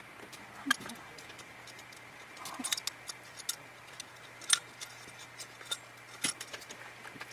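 Scattered metallic clicks and taps of a small folding backpacking gas stove being handled and fitted onto a gas canister, the loudest about five seconds in.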